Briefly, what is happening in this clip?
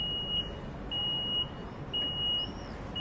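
Door warning signal of a Stadler KISS ESh2 'Eurasia' double-deck electric train standing at the platform.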